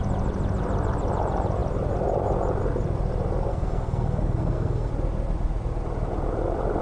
Otterburn Artillery Range - 2 helicopters
While recording mortar fire, 2 helicopters began to circle above me, monitoring distance and activity near active, red flag (live fire) areas.